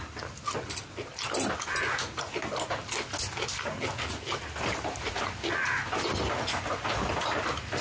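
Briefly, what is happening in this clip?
Close-up sounds of a person eating khichdi: wet chewing, lip-smacking and breaths.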